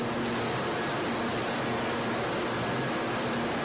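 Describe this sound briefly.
Steady machinery noise: an even hiss with a low hum and a few faint steady tones. It does not change over the whole stretch.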